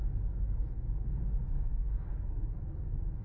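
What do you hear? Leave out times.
Steady low rumble of a car driving, heard inside the cabin: road and engine noise.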